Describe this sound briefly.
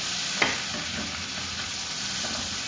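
Potatoes, green chili and white onion sizzling as they fry in oil in a pan, stirred with a wooden spatula.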